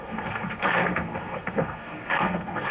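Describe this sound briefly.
Sewer inspection camera's push cable being fed by hand down the line.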